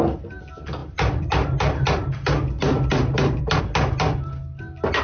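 Hammer striking a PVC pipe frame, knocking the pipes into their fittings: a quick run of about fifteen strikes, about five a second, starting about half a second in, with single strikes just before and after the run.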